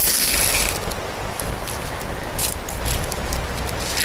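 Mostly near silence, with a brief faint scratchy rubbing in the first second: gloved fingers rubbing sand and grit off a small dug-up coin.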